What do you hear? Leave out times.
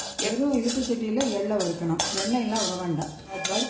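Metal spatula stirring and scraping sesame seeds around a dry kadai, a quick run of scrapes and clicks as the seeds are dry-roasted without oil. A pitched sound that keeps rising and falling runs under it.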